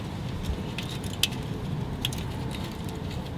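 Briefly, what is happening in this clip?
Light metallic clicks and clinks of a jubilee clip (worm-drive hose clamp) being handled and fitted around a thin metal exhaust repair sleeve.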